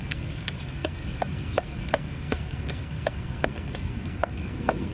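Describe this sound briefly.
Wooden pestle pounding in a wooden mortar.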